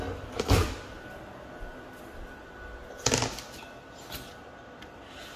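A kitchen drawer being handled and a thin, flexible plastic cutting board taken out and laid on the counter. There are two sharp knocks, one about half a second in and one about three seconds in.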